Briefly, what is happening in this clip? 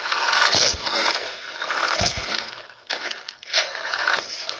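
Toy RC car's small electric motor whirring in spurts as it drives over concrete.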